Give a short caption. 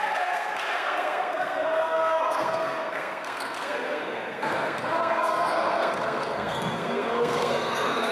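Basketball bouncing on a wooden indoor court during play, with players' voices calling out and talking, echoing around a large gym hall.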